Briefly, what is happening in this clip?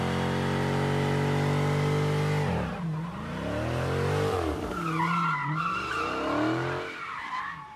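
Powerful car engines revving hard during donuts and a burnout, the engine pitch sweeping up and down over and over, with tyres squealing against the asphalt.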